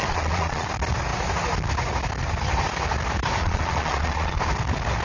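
Passenger train running at speed, heard from inside a coach at the window: a steady rush of wind and heavy rumble of the wheels on the track, with faint irregular clicks.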